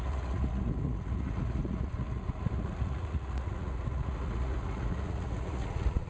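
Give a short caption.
Golf cart driving along, a steady low rumble from its motor and wheels.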